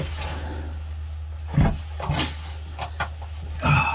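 A few faint scuffs and knocks of a person shifting on the rock floor of a tight cave passage, over a low steady hum.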